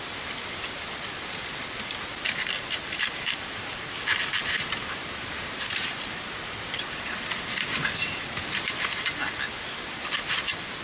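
Knife cutting red peppers on the plastic lid of a cool box: sharp, irregular taps and clicks of the blade in small clusters.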